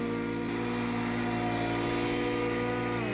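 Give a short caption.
Scag V-Ride 2 stand-on mower's V-twin engine running with its blades engaged while mowing tall grass.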